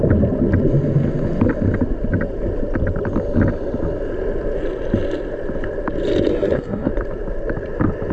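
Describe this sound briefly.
Waterfall water churning into a plunge pool, heard underwater: a muffled, steady low rumble with scattered clicks and knocks.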